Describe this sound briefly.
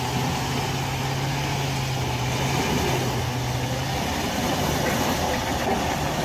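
Four-wheel drive's engine working under load as it tows a caravan through deep, sticky mud.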